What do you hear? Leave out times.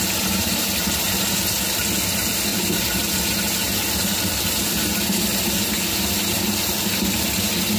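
Bathroom sink tap running steadily while water is splashed onto the face and hands are rinsed under the stream.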